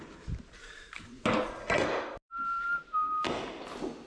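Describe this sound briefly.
A person whistling two short held notes.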